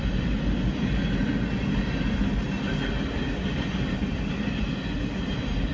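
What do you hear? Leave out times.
Freight train of covered hoppers and boxcars rolling past close by, a steady rumble of steel wheels on the rails that goes on without a break, heard from inside a car.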